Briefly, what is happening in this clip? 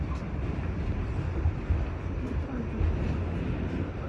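Steady rumble of an R46 subway car running along the track, heard from inside the car, with a few sharp clacks from the wheels.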